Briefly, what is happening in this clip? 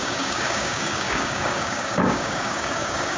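Hot oil in a pot sizzling steadily as fries deep-fry, broken by about six short, sudden louder sounds.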